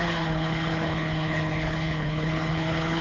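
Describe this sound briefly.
Four-cylinder race car engine heard from inside the cockpit.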